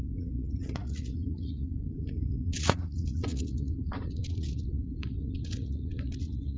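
Low steady rumble inside a car standing with its engine running, with scattered soft clicks and taps and one sharper click about two and a half seconds in.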